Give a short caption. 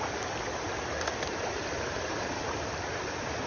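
Steady rushing of a shallow creek running fast over rocks in a riffle.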